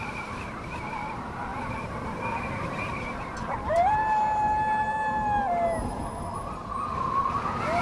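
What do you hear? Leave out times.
A car's steady whirring hum.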